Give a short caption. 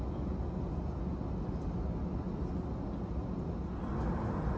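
Steady cabin noise of an Airbus A380 airliner.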